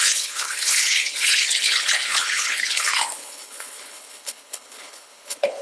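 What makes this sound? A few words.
pouring water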